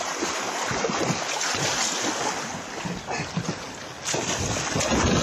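Fast river water flowing with wind buffeting the microphone, a steady noisy rush. It gets louder, with more low rumble, about four seconds in.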